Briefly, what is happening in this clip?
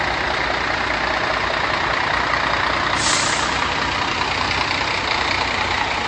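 Scania R114L 380's turbo-diesel straight-six idling steadily, heard from beside the truck.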